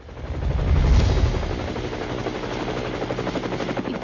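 Helicopter rotor chopping steadily, with a deep rumble that swells up about a second in and then holds.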